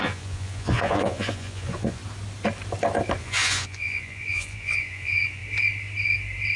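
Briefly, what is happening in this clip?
Scraping and brushing rust and grit off the corroded brass burner of an old kerosene lamp on a wooden workbench, irregular rubbing with clicks over a low mains hum.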